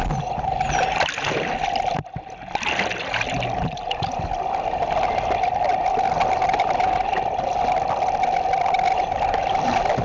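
Underwater recording of a boat engine's steady drone, briefly dropping out about two and a half seconds in. Over it, a few faint high, gliding whistles of bottlenose dolphins come near the start and again near the end.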